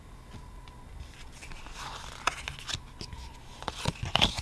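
Yu-Gi-Oh trading cards being handled: a faint rustle of cards sliding against each other, with several quick sharp snaps as cards are flicked and set down, starting about a second in.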